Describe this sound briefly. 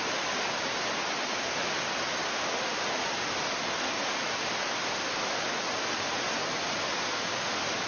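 Man-made waterfall pouring in a wide curtain from a road bridge into a canal: a steady, unbroken rush of falling water splashing onto the water surface.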